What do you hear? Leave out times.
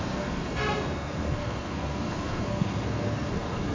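Muddy floodwater of a flash flood rushing through a river channel, a steady noise of water.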